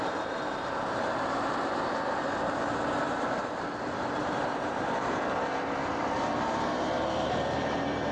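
Honda X-Blade's single-cylinder engine running under way, with wind and road noise, its pitch slowly rising as the bike speeds up in the second half.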